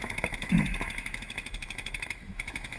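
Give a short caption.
Paintball markers firing in quick strings of pops, with pauses between bursts, over outdoor background noise on a helmet camera's microphone.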